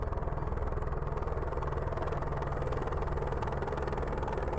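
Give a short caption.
Light turbine helicopter running, its main rotor beating rapidly and evenly over the steady engine noise, with a faint high whine.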